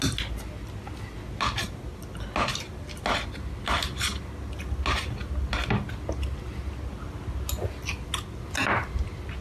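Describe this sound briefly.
Metal spoons clinking and scraping against ceramic bowls in about a dozen irregular sharp clicks.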